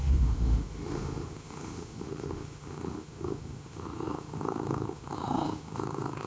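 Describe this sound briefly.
Domestic cat purring softly in an even, pulsing rhythm while its head and face are stroked, a sign of contentment.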